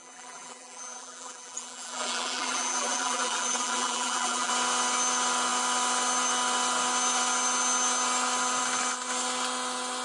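An electric motor running steadily with a fixed whine and a rush of air. It comes on about two seconds in and cuts off near the end.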